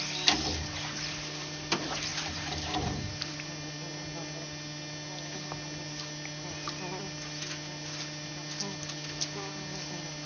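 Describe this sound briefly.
A steady low hum, with a few brief swishes and knocks breaking in now and then.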